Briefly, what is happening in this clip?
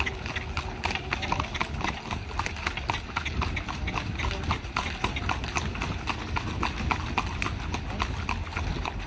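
Carriage horse's hooves clip-clopping steadily on asphalt.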